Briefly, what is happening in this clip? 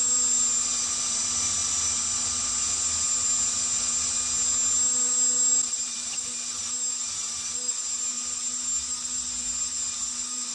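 Cordless drill running at a steady speed and spinning a buffing wheel, a constant motor whine, while a steel spanner is pressed against the wheel to polish off rust.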